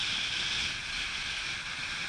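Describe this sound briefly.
Steady loud hiss of a motorcycle riding on wet, rain-covered asphalt: tyre spray and rushing air.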